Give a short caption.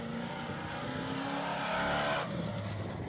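Trophy-truck race engines.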